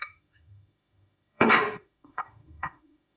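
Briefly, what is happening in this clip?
Serving utensil clattering against a wok and a ceramic plate as stir-fried cabbage is dished up.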